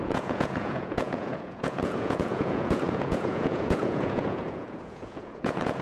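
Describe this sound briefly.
Consumer firework cake (multi-shot battery) firing shot after shot amid dense crackling, in runs broken by short pauses.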